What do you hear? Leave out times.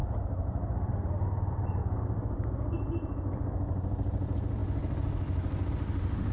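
Yamaha R15 sport motorcycle's engine running as the bike pulls away and rides on a wet road.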